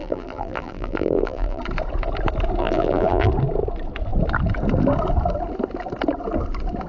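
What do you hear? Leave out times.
Muffled underwater sound picked up by a submerged camera: water gurgling and sloshing with irregular low rumbles, and three short stretches of higher hiss.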